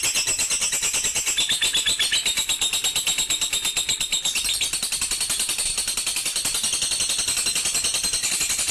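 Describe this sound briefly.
Lovebird ngekek: a long, unbroken, very rapid high-pitched chattering trill, loud throughout.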